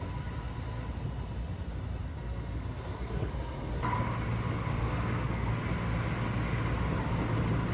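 Inside a moving train carriage: the steady low rumble of the train running, growing louder about three and a half seconds in, with a faint whine joining it.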